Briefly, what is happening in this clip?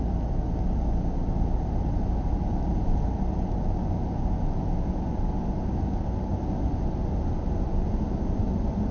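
Steady low rumble of a car driving, engine and road noise heard from inside the cabin, muffled with little high end.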